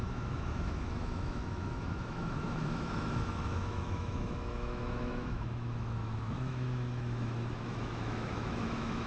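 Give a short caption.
Yamaha MT-09 SP inline three-cylinder engine running under way, heard with the rider. Its pitch climbs slowly and drops in steps several times as the throttle and gears change, over a steady rush of wind and road noise.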